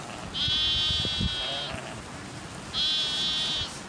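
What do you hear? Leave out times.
Sheep bleating.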